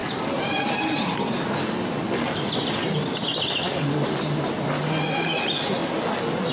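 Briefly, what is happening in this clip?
Small birds chirping and singing, with many short high calls coming one after another.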